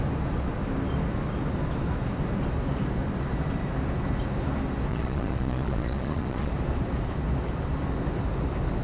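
Steady rumble and rush of churning water in an Intamin river rapids ride's channel, heard from aboard a circular raft.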